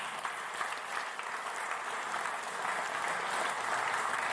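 Audience applauding: dense, continuous clapping from a seated crowd that begins at once and holds steady.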